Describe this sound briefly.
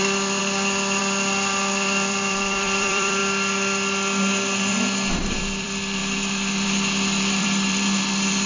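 Desktop CNC milling machine's spindle running with an end mill cutting aluminium under coolant: a steady whine over a high hiss.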